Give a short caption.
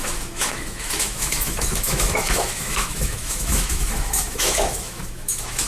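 Dogs' claws clicking and skittering on a tile floor as a boxer and a small terrier dart around, with a few short whines.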